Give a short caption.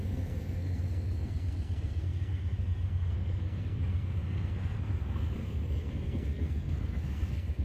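Diesel freight train approaching and passing.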